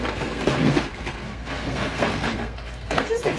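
Thin plastic wrap crinkling and rustling as it is pulled off a compressed foam mattress, a continuous crackle of many small sharp crinkles.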